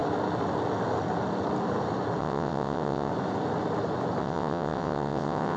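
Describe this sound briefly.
Steady rush of wind, tyre and engine noise from a police patrol car driving at about 130 mph in pursuit.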